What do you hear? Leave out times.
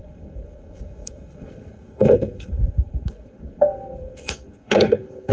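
Small scissors snipping cotton crochet yarn.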